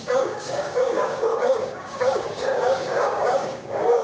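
Shelter dogs barking and yipping, one call over another without a break.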